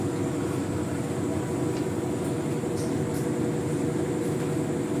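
Steady low hum and rumble of running machinery, with a few faint clicks about two and three seconds in.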